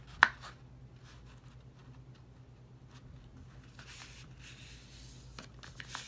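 Square sheet of paper being folded and creased by hand: faint rustling and small ticks, with one sharp tap about half a second in.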